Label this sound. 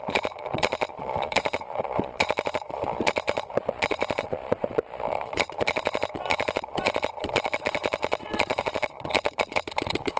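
paintball marker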